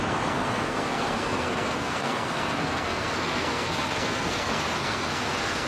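Heavy rain pouring down onto wet asphalt, a loud, steady hiss.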